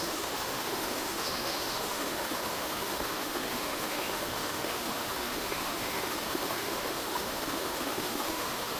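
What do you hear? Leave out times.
A stream running steadily, with a few faint, short high chirps now and then.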